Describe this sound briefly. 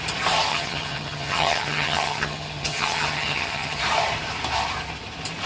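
Mutton pieces with ginger paste frying in an aluminium kadai while a spatula stirs them in regular strokes, each stroke a swell of sizzling and scraping. A few sharp clicks of the spatula against the metal pan.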